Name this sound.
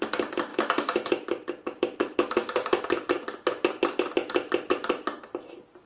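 spoon stirring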